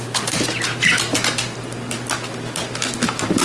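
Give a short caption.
A Scottish terrier and a cat tussling on a hardwood floor: an irregular run of claw clicks and scrabbling, with a few short noisier scuffles.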